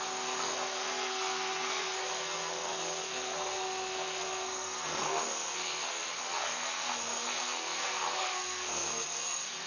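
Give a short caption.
Align T-Rex 550 electric radio-controlled helicopter flying aerobatics.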